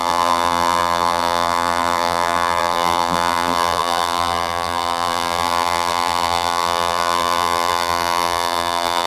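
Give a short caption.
Electric heat gun blowing steadily, heating vinyl wrap film to soften it so it can be stretched around a corner.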